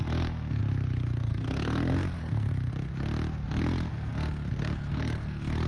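Polaris quad bike (ATV) engine running under load as the tyres churn through deep snow, its pitch rising and falling in a quick repeating pattern, with scraping and clattering from the wheels and snow.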